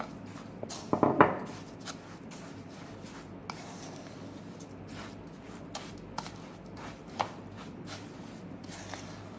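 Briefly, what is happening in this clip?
A hand mixing and squishing a wet paste of grated coconut, milk powder, sugar and water in a bowl. Soft squelches and scattered light clicks.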